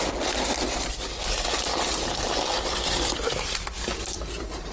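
Shredded paper packing rustling and crinkling as hands dig through it, a steady run of small crackles that eases off near the end.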